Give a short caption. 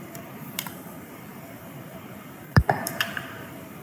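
Computer mouse clicking.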